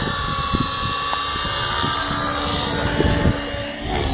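Radio-controlled model helicopter flying overhead, its rotor and motor giving a steady high whine, with wind buffeting the microphone.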